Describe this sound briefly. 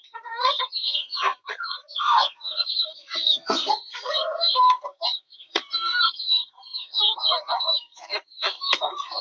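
Caged game-fowl roosters clucking on and off, mixed with quick irregular taps of beaks pecking at plastic feed cups.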